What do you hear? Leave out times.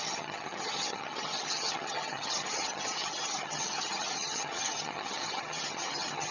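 Wood lathe running steadily while a turning chisel cuts into the spinning wooden sofa leg, in a series of short hissing, scraping strokes.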